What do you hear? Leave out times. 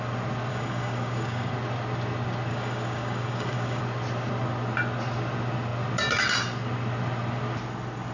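Cookware clinking and clattering during stovetop cooking: a few light knocks of utensils against pots.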